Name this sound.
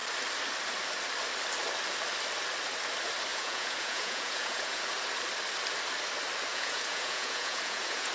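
stream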